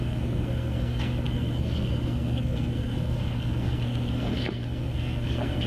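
Steady low room hum, with a few faint scattered clicks and a sharper click about four and a half seconds in.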